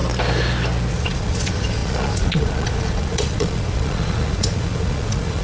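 A handful of faint, scattered clicks of a computer mouse being worked, over a low steady hum.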